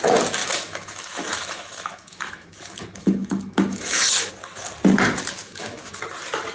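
Tissue-paper pattern and fabric rustling on a work table, with scattered light taps and knocks as sewing tools are picked up and set down.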